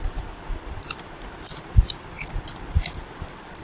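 Computer keyboard typing: a run of faint, irregular key clicks, several a second, as a short word is typed.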